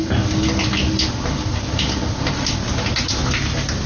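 Mustard seeds and dal frying in hot oil in a small pan for a tempering: scattered, irregular pops and crackles over a faint sizzle, with one sharper pop about a third of a second in.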